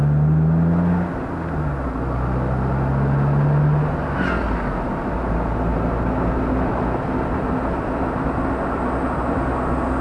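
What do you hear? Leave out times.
Car engine and road noise heard from inside the cabin.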